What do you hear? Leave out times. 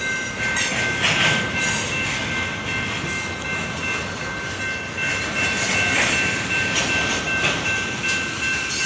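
Double-stack container train rolling past close by: a steady rumble of steel wheels on rail with clicks and knocks over the rail joints, and a steady high-pitched squeal running throughout.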